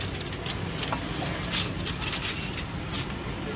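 Soup ladled with a steel mug from a large pot and poured into steel bowls, with scattered short metal clinks and knocks over a steady low rumble.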